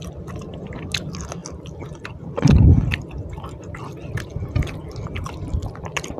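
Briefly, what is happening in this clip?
Close-miked chewing and biting of rice and fish curry, with many quick wet mouth clicks and smacks.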